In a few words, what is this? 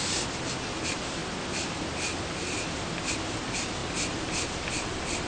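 colored pencil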